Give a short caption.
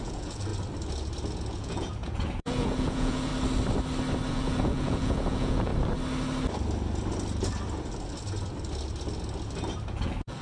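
Fishing boat's engine running with a steady drone. Its tone changes abruptly several times, and in the later part a rougher, noisier wash lies over it.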